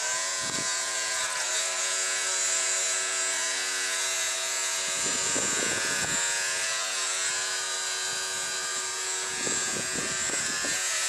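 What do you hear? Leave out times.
Battery-powered oscillating electric toothbrush motor buzzing steadily as it drives a plastic paddle on a toy boat, with repeated gusts of wind on the microphone.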